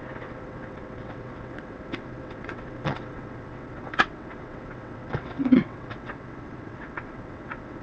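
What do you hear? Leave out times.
Scattered light clicks and taps of an LED strip light being handled and pressed into place along a ceiling edge.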